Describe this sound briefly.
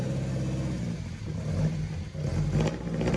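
Lancia Fulvia Zagato's 1.6-litre narrow-angle V4 running as the car is driven slowly on a transporter ramp, the revs rising and falling several times.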